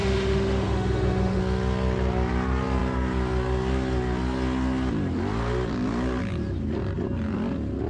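Can-Am Renegade X-MR 1000R ATV's V-twin engine held at high, steady revs as the wheels spin through deep mud. About five seconds in, the revs drop and climb again a few times.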